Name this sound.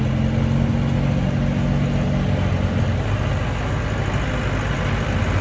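tractor engine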